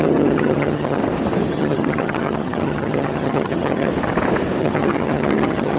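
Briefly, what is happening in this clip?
Wind rushing over the microphone on a motorboat under way, mixed with the boat's running noise and water splashing against the hull, steady with scattered small splashes.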